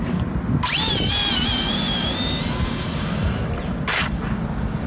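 Electric RC drag car launching: its brushless motor and drivetrain let out a sudden high whine about half a second in that shoots up in pitch, then holds and fades as the car runs off down the strip. A short loud rush of noise follows a few seconds later.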